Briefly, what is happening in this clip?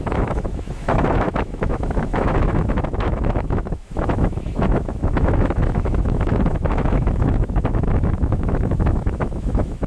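Strong wind buffeting the microphone in ragged gusts, with ocean surf washing against the pier pilings underneath.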